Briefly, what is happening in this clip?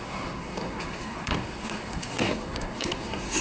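Thin wooden rolling pin rolling out a thick round of dough on a floured wooden board, with light, irregular clicks and taps of wood on wood.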